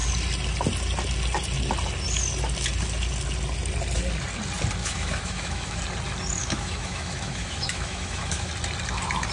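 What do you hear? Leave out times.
Shallow water trickling and splashing while freshly dug taro corms are rinsed in a steel plate, with occasional light clicks as the corms and plate are handled. A few short bird chirps sound now and then.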